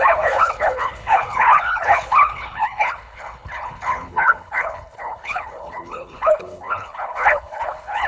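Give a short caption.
A pack of young foxhounds giving tongue.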